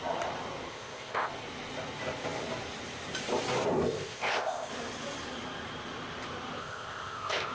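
Commercial kitchen clatter: scattered knocks and clinks of cookware and plates on a stainless steel counter over a steady hiss, with the loudest cluster of knocks about three and a half to four and a half seconds in. A faint steady whine sets in near the end.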